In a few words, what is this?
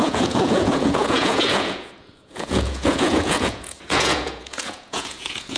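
hand saw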